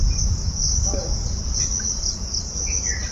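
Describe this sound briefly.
Insects trilling in a steady high-pitched chorus, with faint short bird chirps here and there.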